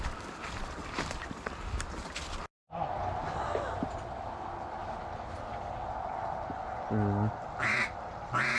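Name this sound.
duck call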